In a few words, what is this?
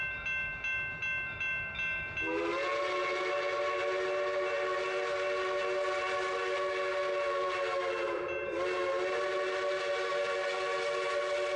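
steam whistle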